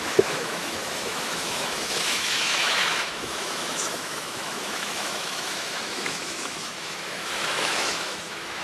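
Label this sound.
skis on snow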